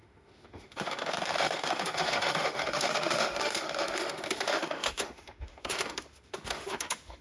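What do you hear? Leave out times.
A plastic toy ambulance being handled in a cardboard box.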